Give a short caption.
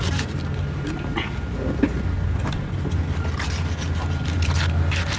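Knife slicing through the thick, tough skin and flesh of an ocean sunfish's pectoral fin: irregular scraping cuts, over a steady low hum.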